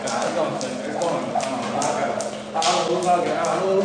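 Jump rope slapping the floor in a steady rhythm, about three sharp ticks a second, with voices in the background.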